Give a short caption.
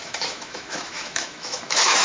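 Cardboard packaging being handled: light rustles and taps.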